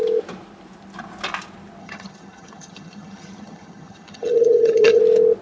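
Phone ringback tone of an outgoing call: a steady low tone sounding twice, a short ring near the start and a longer one near the end. The second ring cuts off abruptly as the call is answered.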